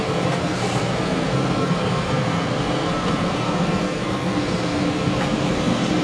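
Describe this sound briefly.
Model 400 wood pellet machine running under load, pressing material into pellets that drop from its outlet.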